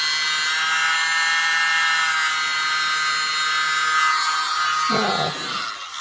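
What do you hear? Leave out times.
A tiny handheld electric blower runs steadily with a high motor whine, blowing wet acrylic paint outward into a bloom.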